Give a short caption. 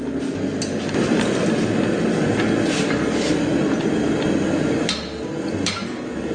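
Hand hammer striking a red-hot steel bar laid over a hardy cutter in the anvil, cutting the forged leaf free from its parent bar with controlled, spaced blows rather than driving straight through.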